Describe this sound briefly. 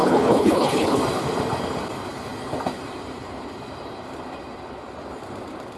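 JR West 201 series electric train running past at close range.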